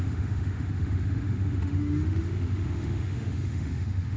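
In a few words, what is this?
engine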